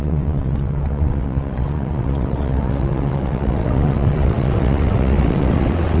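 Steady street noise of road traffic, with wind on the microphone; a little louder from about four seconds in.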